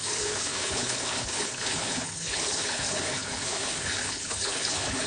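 Tap water running steadily into a rice cooker's inner pot while hands swish and rub short-grain sushi rice in the water, washing the rice.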